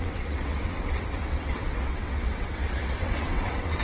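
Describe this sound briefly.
Double-stack container train's well cars rolling past: a steady rumble of steel wheels on rail, with a few brief high-pitched squeaks.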